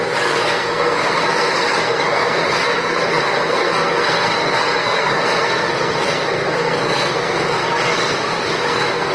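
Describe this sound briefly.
Milling machine running with a steady hum.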